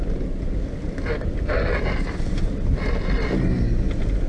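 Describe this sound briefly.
Pickup truck driving slowly on a dirt road, heard from inside the cab.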